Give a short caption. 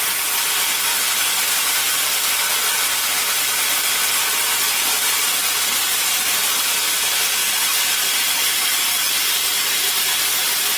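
A180 stone-disc corn grinder, driven by a 2.2 kW electric motor, running steadily while cracking corn kernels into grits.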